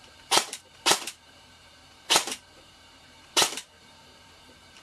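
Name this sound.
airsoft gun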